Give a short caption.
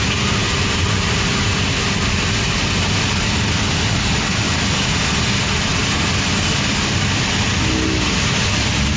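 Cutting torch of a CNC gantry profile cutter hissing steadily as it burns through a steel plate.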